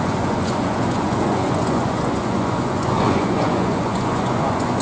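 Steady rain pouring down on wet pavement: a constant, even hiss of falling water.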